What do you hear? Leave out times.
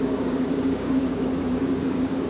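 Steady low drone of a tour boat's engine running at a constant pace, with water and wind noise over it.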